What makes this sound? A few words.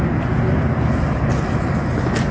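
vehicle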